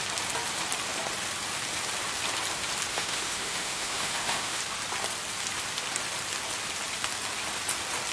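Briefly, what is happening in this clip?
Steady rain falling.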